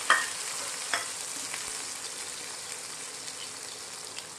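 Sliced onions, ginger and garlic sizzling in hot mustard oil in a nonstick frying pan while a wooden spatula stirs them, with two sharp clicks of the spatula against the pan in the first second or so. The sizzle slowly dies down.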